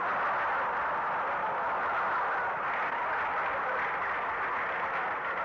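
Studio audience laughing and applauding in a big, sustained burst that starts suddenly and holds steady for several seconds, easing off slightly near the end. It is heard through an old broadcast recording with a narrow, muffled top end.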